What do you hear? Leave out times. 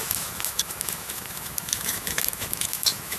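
Small campfire of split kindling crackling, with irregular sharp pops. Split sticks clack as they are laid onto the fire.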